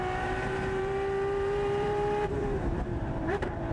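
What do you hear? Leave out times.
Ferrari 599XX's V12 engine heard from inside the cockpit at racing speed, its pitch climbing steadily under throttle through each gear and dropping sharply at several gear changes.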